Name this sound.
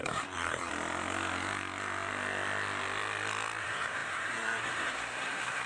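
motorcycle exhaust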